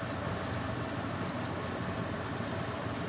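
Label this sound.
hum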